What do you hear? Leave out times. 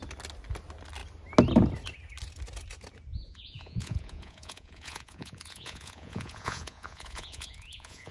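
Plastic jars, lids and a foil packet being handled while Tannerite is mixed: scattered clicks, knocks and rustles.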